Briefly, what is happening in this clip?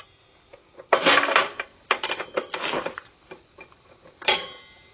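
Metal clicking and rattling of a wrench on a table saw's arbor nut as a new blade is tightened onto the arbor, in a few short clusters.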